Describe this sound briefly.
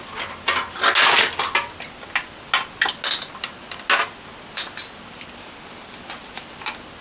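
Thin metal foil handled and cut with scissors by hand.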